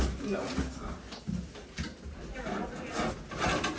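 Knocks and scrapes of a large plastic storage tote being handled against a wooden pull-down attic ladder, with a sharp knock at the start and another near the end.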